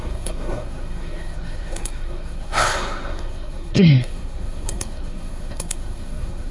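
A woman breathes out audibly about three seconds in, then a second later gives a short, louder sigh that falls in pitch. A few faint clicks of a computer keyboard or mouse sound at intervals.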